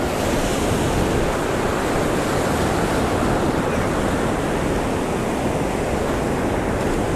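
Ocean surf washing in around a wading angler: a steady, loud rush of foaming breaking-wave water.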